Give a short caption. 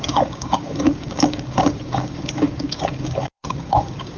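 Close-miked chewing of a soft, creamy dessert: sticky, wet mouth clicks and smacks over a steady low hum, breaking off into brief silences several times.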